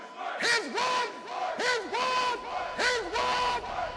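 A quick run of loud, pitched shouted cries, about two a second, each bending in pitch, over a held tone.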